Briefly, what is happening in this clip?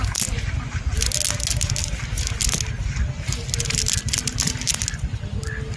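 Cast net being handled and shaken on grass: the nylon mesh rustling and crackling over leaves, with scattered sharp clicks as its lead sinkers knock together.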